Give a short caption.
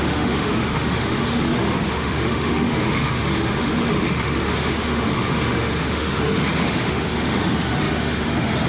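International 435 small square baler and the tractor pulling it running steadily while picking up and baling grass hay, a continuous mechanical din with a deep hum.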